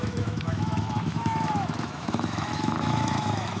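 Speedway solo bikes running at low speed on a victory lap: a steady, rapid engine pulsing, with two faint tones that rise and fall briefly over it.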